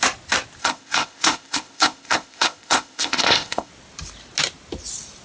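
A deck of tarot cards being shuffled overhand: small packets of cards tap down into the hand in an even rhythm of about three a second. About three seconds in there is a brief longer rustle of cards, then one last tap.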